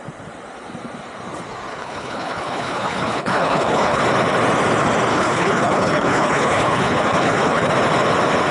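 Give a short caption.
Geothermal steam vent (fumarole) hissing steadily.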